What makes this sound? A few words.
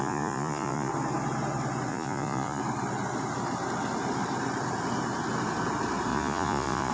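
truck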